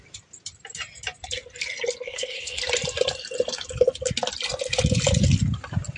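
Soaked basmati rice tipped into a pot of boiling water: splashing water begins about one and a half seconds in, over the bubbling of the boil. A brief low rumble comes around four and a half seconds in.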